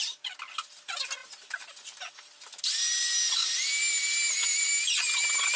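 Electric hand mixer beating margarine in a bowl: scattered clicks and knocks, then about halfway through the motor starts and rises quickly to a steady high whine.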